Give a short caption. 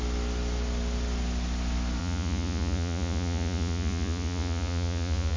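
Steady electrical hum with a row of evenly spaced overtones under a constant hiss. No sound from the game itself is heard.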